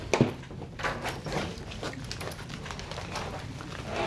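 Rummaging through bags: rustling fabric and small items clicking and knocking together as things are handled and pulled out, with one sharper knock about half a second in.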